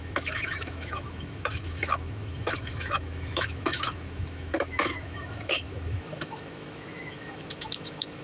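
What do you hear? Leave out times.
A spoon scraping and clinking against the sides and bottom of a small stainless-steel pot while stirring a thickening sauce, in many short irregular strokes.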